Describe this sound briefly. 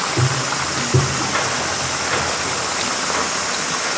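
Steady rushing background hiss.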